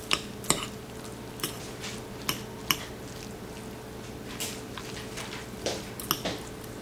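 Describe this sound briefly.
Two metal forks shredding tender, falling-apart cooked chicken on a plate: faint, irregular soft squishes and scrapes, with occasional sharp clicks of the tines against the plate.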